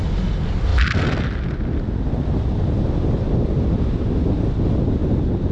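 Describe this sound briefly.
Lexus RX400h driving across a salt flat: a steady low rumble of tyres and drivetrain, heard from inside the cabin.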